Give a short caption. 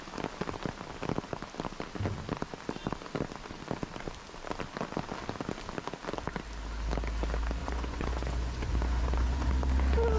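Steady rain with many close raindrop hits throughout.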